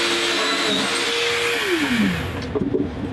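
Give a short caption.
Festool Domino joiner with a dust-extraction hose running and plunging to cut mortises in a plywood drawer box.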